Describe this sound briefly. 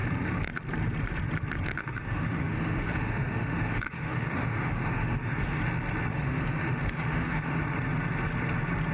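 Steady rumble of wind and road vibration picked up by a handlebar-mounted camera on a bicycle riding over rough pavement, with a few sharp knocks from bumps in the road.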